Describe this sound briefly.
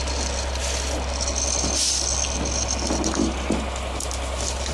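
Mercedes Unimog engine running steadily at idle, with intermittent clanks and rattles.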